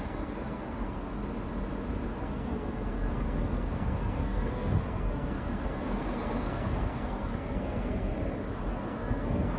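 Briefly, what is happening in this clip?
Audi A8-series sedan driving on a road.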